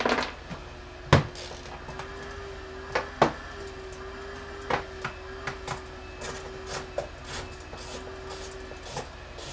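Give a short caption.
Scattered clicks and knocks of hand tools and a trim panel being worked, as bolts are undone with a 10 mm socket and the panel is pulled out.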